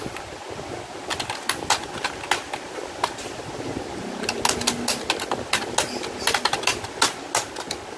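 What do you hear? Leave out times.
Gigabyte computer keyboard typed on fast with both hands: a dense, irregular clatter of key clicks.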